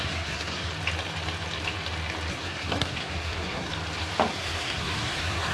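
Sliced onions sizzling in hot oil in an aluminium pan, stirred with a wooden spatula. A couple of light knocks sound partway through.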